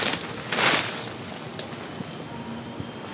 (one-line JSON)
{"title": "Mikisew Provincial Park, Canada - Pine sawyer beetle", "date": "2016-07-19 20:00:00", "description": "Sawyer beetle larva chewing on a dead pine tree. Recording begins at some distance and gradually approaches the sound source. Beetle larva not seen. Zoom H2n with EQ and volume postprocessing.", "latitude": "45.82", "longitude": "-79.51", "altitude": "365", "timezone": "America/Toronto"}